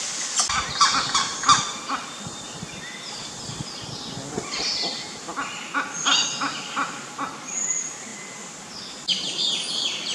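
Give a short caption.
Forest ambience.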